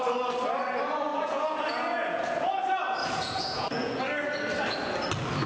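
Basketball dribbled on a gym floor during play, with players' voices echoing in a large hall; a short break about four seconds in where the footage cuts.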